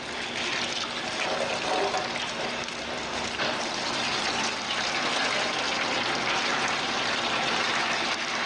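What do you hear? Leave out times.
Boiling water poured in a steady stream from a kettle over sliced onion and green pepper in a plastic colander, splashing and draining into a stainless steel sink; the scalding is done to take the sharpness out of the onion. A washing machine on its spin cycle hums steadily underneath.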